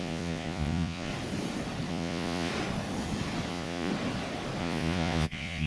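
Sea surf washing against a rocky shore, with wind buffeting the microphone. The sound cuts off abruptly near the end.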